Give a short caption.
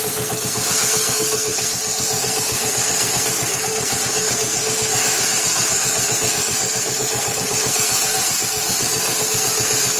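Power-driven wooden drum paddy thresher running steadily with a constant hum and a fast, even beat, while bundles of rice stalks pressed against the spinning drum add a hiss of stripped grain and straw that swells at times.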